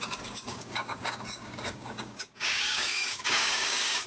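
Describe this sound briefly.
Small metal clicks and taps as a drilled steel plate is set onto the steel block of a forklift fork.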